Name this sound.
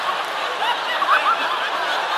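audience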